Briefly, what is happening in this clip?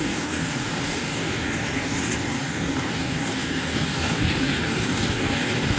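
Kubota 105 rice combine harvester running steadily under load, engine and cutting machinery going together.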